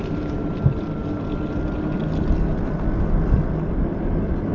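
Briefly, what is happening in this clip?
Lyric Graffiti e-bike riding along a wet, slushy road: the electric motor whines over a steady rush of wind and tyre noise.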